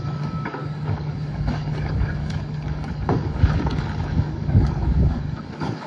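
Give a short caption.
Freightliner M2 rear-loader garbage truck's diesel engine running, with scattered sharp knocks and clanks.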